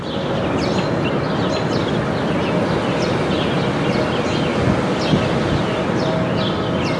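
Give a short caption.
Woodland ambience: many small birds chirping and singing over a steady hiss.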